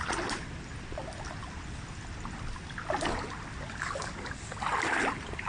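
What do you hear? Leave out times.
Soft splashes and sloshes of river water around a person's legs as he wades in shallow water, coming in small clusters.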